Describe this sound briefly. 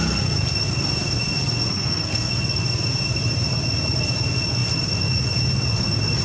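Continuous outdoor background noise with a steady high-pitched whine in two constant tones, one an octave above the other.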